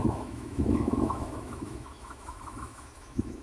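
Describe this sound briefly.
Green Line Express passenger coaches running away after passing at speed.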